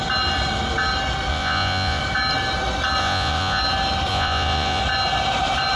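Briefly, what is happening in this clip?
Sound system of an HO scale model diesel locomotive.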